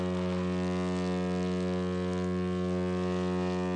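Mein Schiff 6 cruise ship's horn sounding one long, steady, low-pitched blast: a farewell signal as the ship leaves port.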